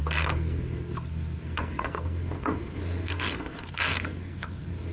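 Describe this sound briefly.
Hand ratchet wrench clicking as bolts on a diesel engine's injection camshaft gear are snugged down.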